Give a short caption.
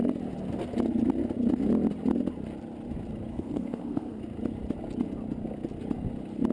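Dirt bike engine revving in repeated bursts as the throttle is opened and closed over rough rocky ground, with the clatter and knocks of the bike jolting over stones.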